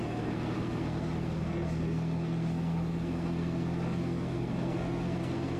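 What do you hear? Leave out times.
Cab-view running sound of a JR Shikoku diesel railcar under way on the Dosan Line: the engine drone and the wheels on the track.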